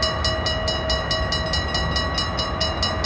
Rivierenbuurt-Zuid, The Hague, The Netherlands - train and bells
train crossing with warning bell. MS recording
Zuid-Holland, Nederland, European Union, February 2013